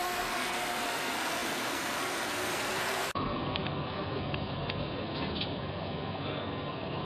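A steady chord of several held tones over a hiss, cut off suddenly about three seconds in. It gives way to the steady low hum of a Bombardier MR-73 Montreal Metro train standing at a station platform, with a few light clicks.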